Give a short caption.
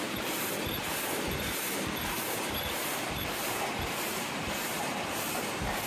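Several high-speed paper cup forming machines running together: a steady, dense mechanical clatter with a regular, fast beat.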